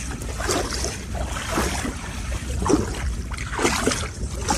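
Footsteps wading through shallow muddy water, a slosh about once a second, over a low wind rumble on the microphone.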